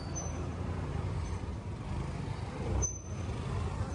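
Street traffic of motorbikes and scooters: a steady low engine rumble, with a brief loud bump about three seconds in.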